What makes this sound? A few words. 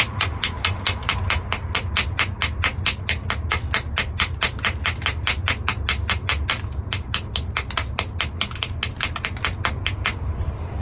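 stone tool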